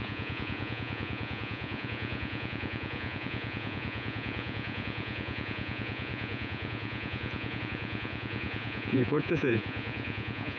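A small engine running steadily in the background, an even drone with no knocks or chopping strokes.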